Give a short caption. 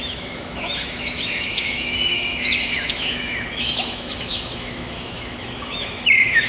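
Small songbird singing.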